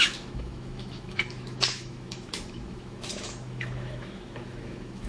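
Boiled seafood shells cracking and crackling as they are picked apart by hand: a string of short snaps, a few of them louder, over a low steady hum.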